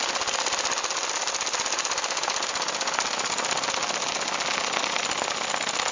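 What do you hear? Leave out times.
Metal breaker/hammer attachment of a 1/16-scale RC excavator hammering steadily into hard clay: a fast, continuous clatter of rapid strikes.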